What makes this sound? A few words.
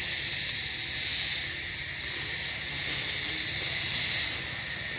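insects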